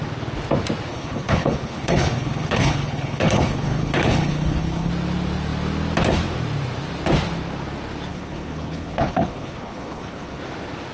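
Hammer blows, about ten sharp strikes at an uneven pace with a longer gap midway, as construction workers nail up wooden column formwork.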